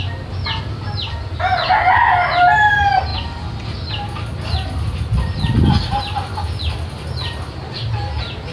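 Chickens calling: short high peeping chirps that fall in pitch, repeating about twice a second, with a louder, longer call from about one to three seconds in.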